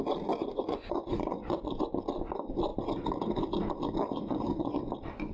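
Pestle grinding dried oregano and mixed peppercorns in a glazed clay molcajete: fast, continuous rasping scrapes, grinding the spices to powder.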